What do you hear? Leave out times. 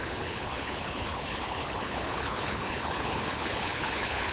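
Steady rush of water pouring off water slides and splashing into the pools.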